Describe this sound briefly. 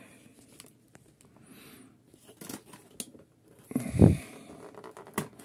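Cardboard and plastic packaging handled and opened.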